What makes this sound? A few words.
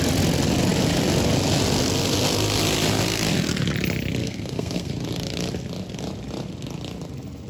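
mini bike engine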